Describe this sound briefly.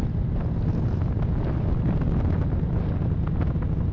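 Wind rushing over a camera microphone on a moving motorcycle, over the low, steady drone of the motorcycle's engine at road speed.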